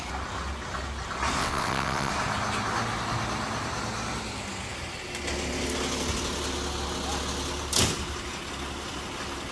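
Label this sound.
bus engine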